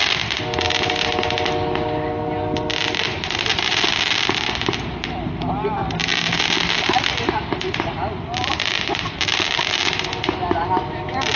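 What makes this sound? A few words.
fireworks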